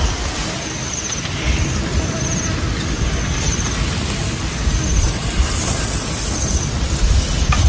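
Insects chirping in short, repeated high bursts every second or two, over a faint low rumble.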